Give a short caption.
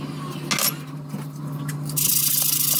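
Sandpaper rubbed by hand along a rusty steel wrench to sand off the rust.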